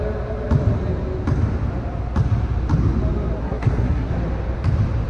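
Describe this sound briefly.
A basketball being dribbled on a court.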